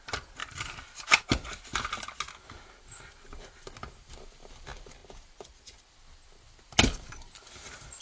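Wire strippers working the outer sheath of old Romex cable: scattered clicks and scraping of the tool and cable against the plastic box, with two sharp clicks about a second in and a louder one near the end. Old Romex is hard to strip.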